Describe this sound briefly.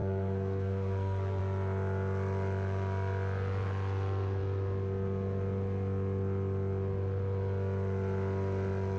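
Paramotor engine and propeller running at a steady cruise throttle in flight, a constant drone that never changes pitch.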